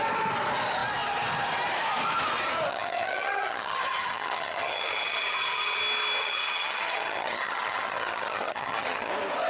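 Basketball game in a school gym: crowd voices and shouts over the ball bouncing on the hardwood court, with a steady high tone held for about two seconds midway.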